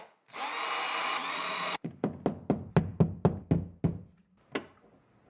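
Cordless drill/driver driving a screw into a thermostat base plate. The motor starts with a short burst, then runs steadily for about a second and a half, then gives a quick train of clicks, about five a second: the clutch slipping as the screw seats.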